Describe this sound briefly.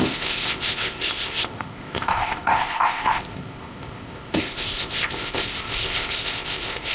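Cloth pad rubbing quickly back and forth over a card stencil, scrubbing paint through its cut-outs onto the paper beneath. The rubbing comes in long bouts and stops briefly a few times.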